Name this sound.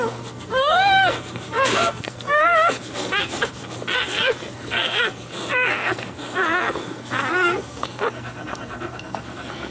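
puppy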